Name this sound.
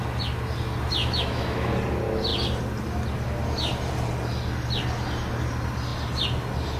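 turboprop aircraft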